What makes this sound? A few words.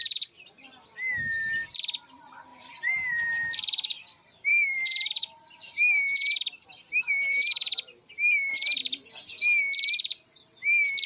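prinia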